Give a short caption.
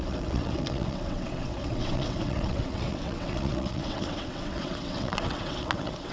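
Genesis Croix de Fer 10 gravel bike ridden along a dirt forest track, heard from a handlebar-mounted camera: a steady rolling rumble with rattle, and occasional knocks as it jolts over bumps.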